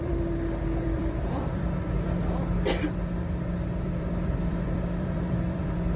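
Inside a Metrovalencia Line 1 train: a steady low rumble with an electric hum that drops to a lower pitch about one and a half seconds in, and a brief sharp knock near the middle.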